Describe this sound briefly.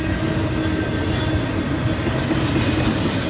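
Double-stack intermodal container cars rolling past at a grade crossing, making a steady noise of steel wheels on rail.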